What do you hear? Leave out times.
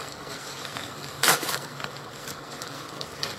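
Mail package being opened by hand: packaging crinkling and rustling.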